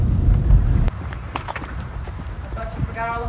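Low road rumble inside a moving car's cabin, cut off suddenly a little over half a second in. After it come a quieter open-air scene with scattered footstep-like clicks and a brief drawn-out vocal call near the end.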